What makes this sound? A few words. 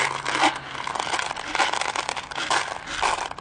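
cat food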